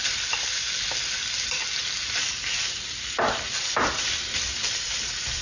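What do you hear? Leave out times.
Chicken innards stir-frying in a hot pan: a steady sizzle, with a spatula scraping and knocking against the pan many times.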